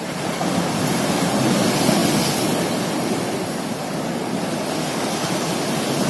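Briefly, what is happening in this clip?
Sea waves washing against the shore, with wind on the microphone.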